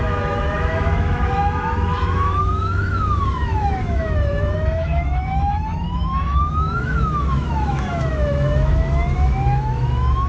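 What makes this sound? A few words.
siren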